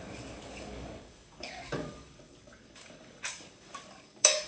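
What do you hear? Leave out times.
Metal fork and ladle clinking and scraping in a metal frying pan as sauced tagliolini are stirred.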